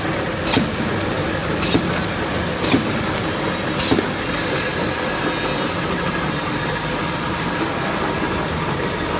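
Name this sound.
packaging machine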